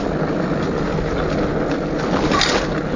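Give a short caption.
A rigid fat bike rolling over a rough dirt trail: a steady rumble from the tyres.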